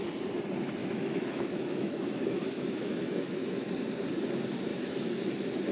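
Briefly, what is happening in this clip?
A loud, steady drone of noise, unchanging throughout.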